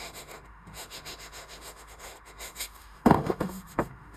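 Nozzle of a liquid glue bottle rubbing along a strip of cardstock as glue is laid on, a faint, evenly repeated scratchy rubbing. About three seconds in comes a louder rustle of cardstock pages being picked up and handled, then a light knock.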